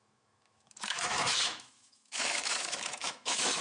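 Frozen food in plastic wrapping being handled and shifted about in a freezer, making rustling and scraping noise with a few clicks. It comes in two stretches: a short one about a second in and a longer one that runs to near the end.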